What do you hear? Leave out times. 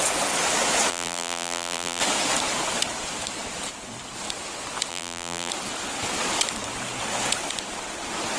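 Fast, shallow river rushing over a rocky bed, a steady rush of water.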